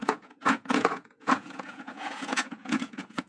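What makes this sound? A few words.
plastic bottle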